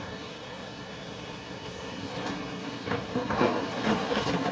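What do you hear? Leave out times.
Kobelco 220 hydraulic excavator digging into broken rock.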